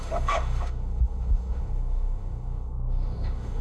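Two short goose honks about half a second apart at the start, over a steady low drone with a soft double thump like a heartbeat about a second in.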